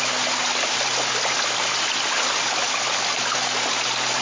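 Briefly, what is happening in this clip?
Heavy summer downpour: a steady, even hiss of rain.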